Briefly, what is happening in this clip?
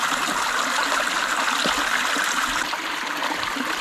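Shallow stream running over stones: a steady burble and rush of water.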